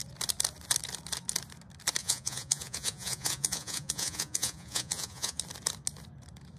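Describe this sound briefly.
A stickerless 3x3 speed cube turned rapidly by hand: fast runs of plastic clicks and clacks as the layers turn, with a couple of brief pauses.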